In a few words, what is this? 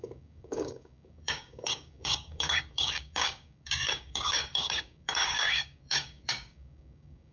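spoon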